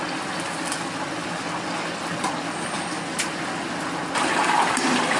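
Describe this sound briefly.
Hot oil bubbling and sizzling in a commercial deep fryer as whole chickens fry, with a few light metal clicks.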